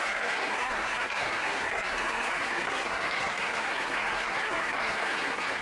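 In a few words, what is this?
applause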